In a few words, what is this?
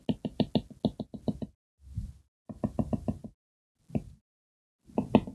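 stylus taps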